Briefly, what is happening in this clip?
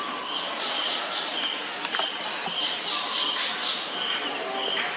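Forest insects: a steady high-pitched drone.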